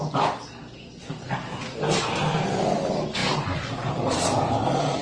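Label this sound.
dog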